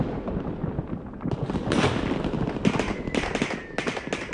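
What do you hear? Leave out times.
Consumer fireworks battery firing: a string of shells bursting in sharp bangs, about a dozen, over continuous crackling.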